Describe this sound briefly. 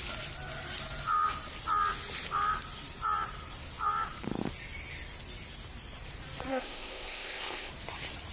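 Steady, high-pitched drone of insects.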